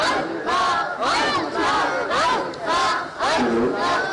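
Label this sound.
crowd chanting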